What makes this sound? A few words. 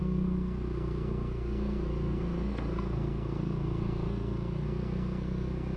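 motorcycle engine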